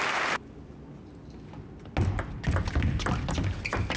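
Applause cuts off abruptly, followed by a short lull. Then a table tennis rally begins, with rapid, irregular sharp clicks of the celluloid ball on the rackets and table, along with thumps of the players' feet on the court.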